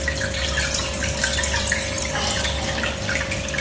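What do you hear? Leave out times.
Aquarium filter water faintly trickling and dripping.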